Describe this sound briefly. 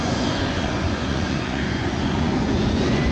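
Jet engines of a Boeing 737-300 freighter (CFM56-3 turbofans) running at takeoff power.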